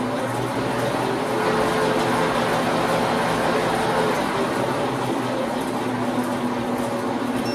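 Precision Matthews PM 1228 benchtop metal lathe running with its spindle and chuck spinning: a steady motor and gear-train hum. It grows a little louder a couple of seconds in as the speed knob is turned, then eases back.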